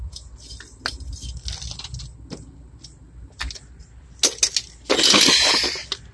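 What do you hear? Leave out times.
Scattered light clicks and metallic clinks of tools and hand work.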